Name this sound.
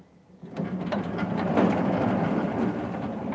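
sawmill carriage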